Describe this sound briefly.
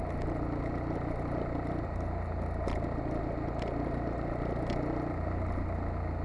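Honda NC750S motorcycle's parallel-twin engine running under way, its low note stepping up and down as speed changes, over heavy wind rumble on the microphone. Scattered short knocks.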